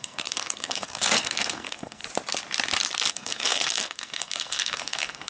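Shiny plastic blind-bag packet crinkling and crackling as hands crumple and work it open, a dense, irregular run of sharp crackles.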